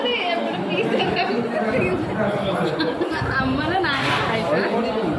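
Several people talking over one another: lively overlapping chatter of voices.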